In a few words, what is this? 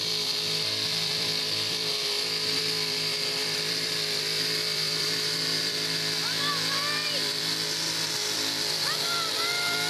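engine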